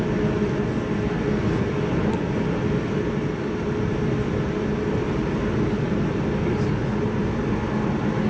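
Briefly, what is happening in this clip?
Interior running noise of a JR 185 series electric train: a steady rumble of wheels on rail with a few constant humming tones from the train's equipment, its speed holding steady.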